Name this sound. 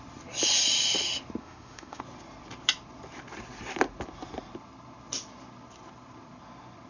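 leather lace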